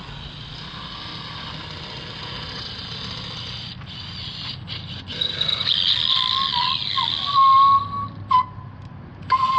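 High-pitched whine of a power driver sinking long screws through the thermal wall's metal rails into the plastic cross ties of the ICF blocks. It grows louder about halfway through, with a few sharp peaks. Near the end a tone slides down in pitch and holds there.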